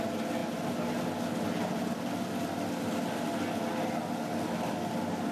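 1967 Ferrari 312 Formula One car's 3-litre V12 idling steadily as it warms up after start-up.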